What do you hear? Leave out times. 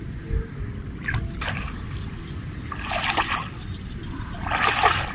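Someone wading through shallow muddy water among rice plants.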